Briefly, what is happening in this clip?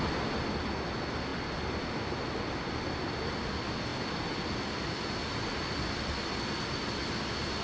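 Jungle ambience: an even rushing noise with a constant high-pitched whine over it, unchanging throughout.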